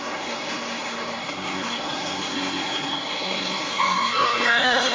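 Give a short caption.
Class 60 diesel freight locomotive working past with a train of wagons: a steady engine drone over wheel and rail noise.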